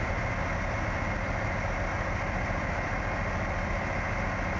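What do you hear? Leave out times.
Heavy-duty wrecker's diesel engine running at a steady, unchanging speed, powering the crane boom's hydraulics as it holds and turns a suspended tank. The noise is loud and even throughout.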